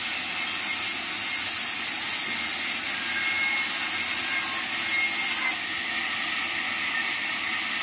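Sawmill band saw cutting lengthwise through a log slab, a steady hiss of the blade in the wood with a faint thin whistle partway through. The sound shifts abruptly about five and a half seconds in.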